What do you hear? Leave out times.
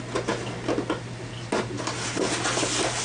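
Scissors cutting through packing tape on a cardboard box: a string of irregular sharp snips and clicks.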